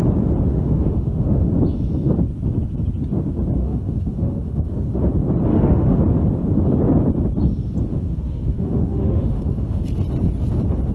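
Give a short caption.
Wind buffeting the microphone.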